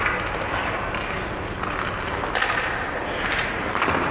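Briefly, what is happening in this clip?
Hockey skate blades scraping and carving on rink ice in repeated hissing strokes.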